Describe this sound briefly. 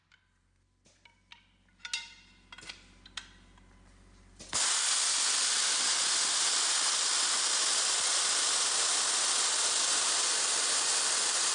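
Dry-ice blasting nozzle firing 3 mm dry-ice pellets in compressed air at a wooden beam, a loud steady hiss.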